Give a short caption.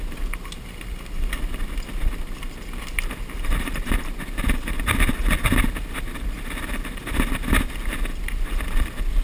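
Mountain bike rolling fast over a bumpy dirt trail, heard from a camera mounted on the bike.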